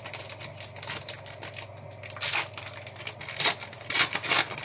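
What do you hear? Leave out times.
A sealed trading-card box and its foil-wrapped pack being opened by hand: wrapper tearing and crinkling, with a few sharp knocks as the box and cards are set down on the table.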